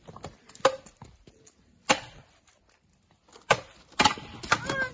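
Wooden poles clacking against each other in a staged stick fight: a few sharp wooden knocks with gaps between them, coming faster near the end.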